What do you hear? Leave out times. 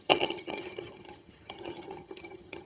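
Reed diffuser sticks being pushed into a ceramic diffuser pot.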